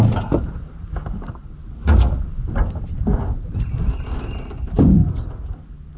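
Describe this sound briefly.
Hollow knocks and thunks of gear and hull being handled in a small boat.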